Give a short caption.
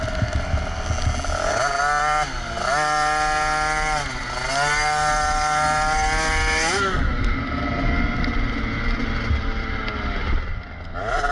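KTM SX 50's small two-stroke engine under riding: its revs climb and fall back again and again as the throttle is opened and closed, over a low wind rumble on the microphone.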